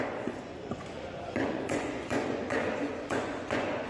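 Butcher's cleaver chopping chicken on a wooden chopping block: a string of sharp chops, sparse with a short lull about a second in, then about two or three a second.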